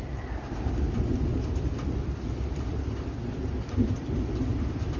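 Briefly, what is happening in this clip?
Thunderstorm: rain falling, with a low, rolling rumble of thunder throughout and scattered close drop ticks.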